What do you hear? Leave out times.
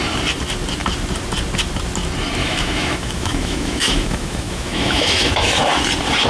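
A paintbrush stirring and scraping around a plastic tub, mixing gray acrylic paint into joint compound, with a few sharp clicks along the way.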